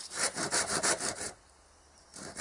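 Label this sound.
hand saw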